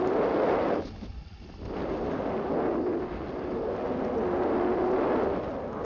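Wind buffeting the microphone of a camera hanging under a high-altitude weather balloon: a loud, rough rumble that eases briefly about a second in, then picks up again.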